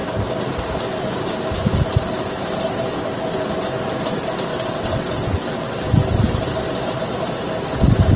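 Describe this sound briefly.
Chalk scratching and tapping on a blackboard as words are written, with a few soft low knocks. A steady background hum runs throughout.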